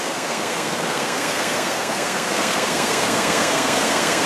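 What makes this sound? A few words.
stream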